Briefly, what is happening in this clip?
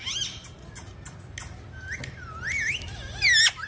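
Parrot calls: a run of shrill squawks and quick rising-and-falling chirps.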